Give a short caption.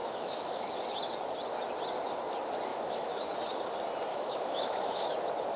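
Small birds chirping over a steady, faint outdoor hiss.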